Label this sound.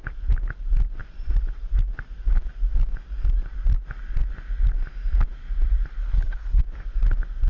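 footsteps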